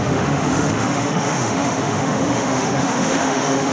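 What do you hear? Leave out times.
A helicopter running overhead, a steady rotor and engine drone, mixed with race traffic of motorbikes and team cars passing.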